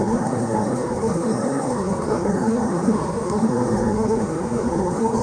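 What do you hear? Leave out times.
A passenger train running steadily.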